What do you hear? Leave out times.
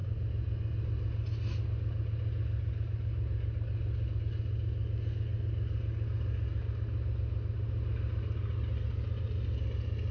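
CN diesel-electric freight locomotives running as a steady low drone as the train approaches slowly, with a few brief faint high ticks or squeaks.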